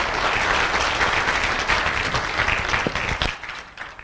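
Audience applauding at the close of a lecture: dense, even clapping that fades out in the last second.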